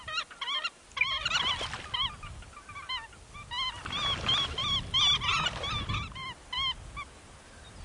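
Hooded grebes calling in quick series of short notes that rise and fall in pitch, about three a second, with water splashing under them. It is a squabble over a floating nest, the owners defending it against other grebes that try to take it over. The calls thin out and fade near the end.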